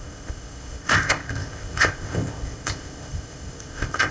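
A bar clamp being fitted and tightened onto pine boards: a handful of sharp, irregular clicks and knocks of the clamp's mechanism and of clamp against wood, the loudest about a second in.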